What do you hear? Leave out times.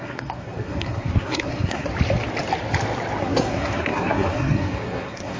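Sea water lapping and sloshing around people wading chest-deep, with small splashes and wind on the microphone.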